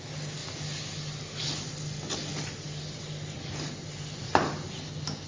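Tamarind and spices sizzling in a little oil in a black iron wok while a steel spoon stirs them. The spoon gives several sharp scrapes against the pan, the loudest about three-quarters of the way through.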